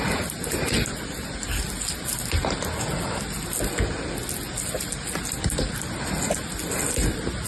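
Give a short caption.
Dry bar soap being carved with a small blade: irregular crisp cracks and clicks as shavings and chunks snap off.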